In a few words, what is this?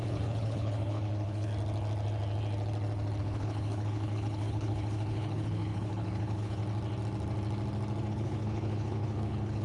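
car engine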